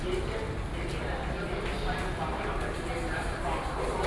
Xizhi, New Taipei City - Into the platform
Railway platforms, Train broadcasting, Sony PCM D50 + Soundman OKM II
台北市 (Taipei City), 中華民國, 29 June 2012, 19:15